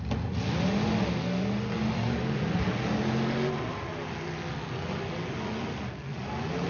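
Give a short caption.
Several V8 demolition derby cars revving hard at once. Their engines rise and fall in pitch over one another.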